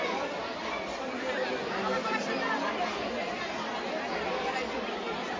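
A large crowd chattering: many voices talking at once in a steady, unbroken babble.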